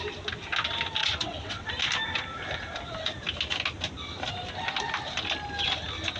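Scattered sharp crackles and pops from a wood fire burning under a wok, with birds calling faintly in the background.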